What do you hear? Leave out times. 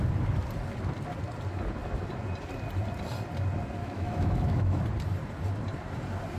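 A resort buggy in motion, heard from aboard: a steady low rumble and rattle of the cart rolling along the path, swelling a few times, with a thin steady whine from its motor that comes and goes.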